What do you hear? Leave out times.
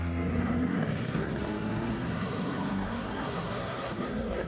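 Car engines at full throttle in roll races, heard from inside the cabin with road and wind noise.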